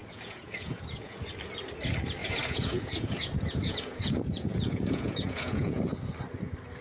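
Wind buffeting the microphone and tyre rumble from a bicycle riding along a paved path. The rumble grows louder from about one and a half seconds in until shortly before the end. Short high chirps repeat about three times a second throughout.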